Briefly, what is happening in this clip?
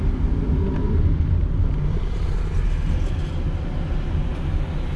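Car cabin noise while driving: a steady low engine and tyre rumble heard from inside the car.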